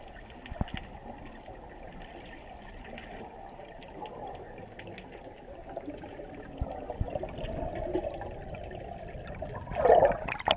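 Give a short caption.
Muffled underwater noise heard through an action camera's waterproof housing: a steady, dull rush of moving water.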